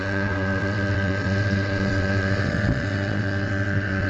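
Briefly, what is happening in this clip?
A steady engine drone that holds one pitch throughout.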